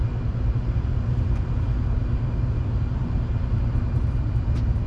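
A steady low machine hum of the workshop, with a few light metallic clicks near the end as small bolts and washers are handled on the bench.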